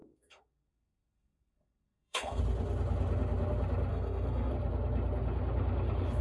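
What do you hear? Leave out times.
Commercial bread slicer's motor and reciprocating blade frame starting abruptly and running steadily with a loud low hum.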